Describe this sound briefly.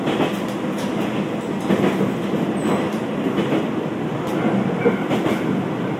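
Running sound inside a KiHa 2200-series diesel railcar on the Kanto Railway Joso Line: a steady diesel and running-gear hum under the clickety-clack of wheels over rail joints.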